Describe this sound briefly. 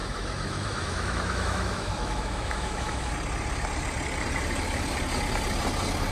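Large passenger van's engine running at low speed as it approaches and rolls through a gateway, a low rumble that gets gradually louder.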